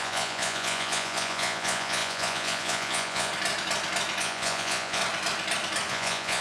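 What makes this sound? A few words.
motorcycle engine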